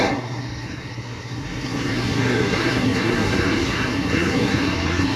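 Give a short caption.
Union Pacific freight locomotive's air horn blowing.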